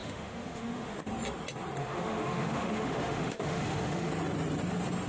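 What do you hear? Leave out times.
Several sharp knocks of a large knife chopping through fish onto a wooden block.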